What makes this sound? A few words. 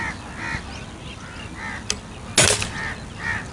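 air rifle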